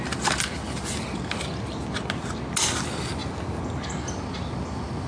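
Wind blowing on the microphone, with small rustles and clicks from hands working a paper matchbook and net line close by, and one sharp click about two and a half seconds in.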